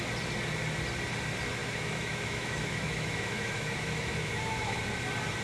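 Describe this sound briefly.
Steady mechanical hum and hiss with a faint constant whine, the even background drone of machinery running throughout.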